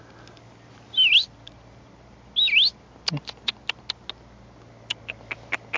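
A person whistling twice to call a puppy, each short note dipping then rising in pitch, followed by a quick run of about ten sharp mouth clicks and smacks to coax the dog over.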